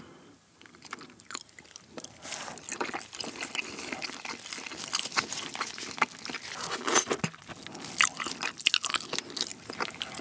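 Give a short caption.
Close-miked eating: braised pork neck-bone meat from gamjatang being bitten off the bone and chewed with a dense run of sharp wet clicks and smacks.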